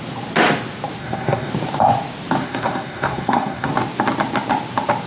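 Metal snips cutting into .025 aluminum sheet: faint short clicks and crunches as the blades close, with two sharper snips about half a second and two seconds in, then a run of small clicks.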